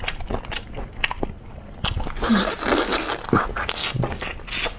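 Close-miked eating sounds: wet chewing and lip-smacking clicks, with a denser wet stretch in the middle, as a cooked shrimp in sauce is bitten into and chewed.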